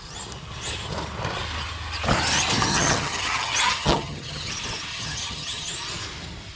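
Arrma Kraton 8S RC monster truck running across grass, its brushless motor whining up and down in pitch as the throttle comes on and off. Two sharp thumps about two and three and a half seconds in.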